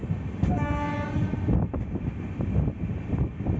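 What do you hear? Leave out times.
A moving train heard from on board, with steady rumble and rattle throughout.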